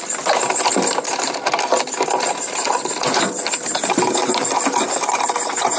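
Irregular metallic clicks and rattles from hands working on wiring and parts in an old truck's engine bay, with one sharper knock about two and a half seconds in.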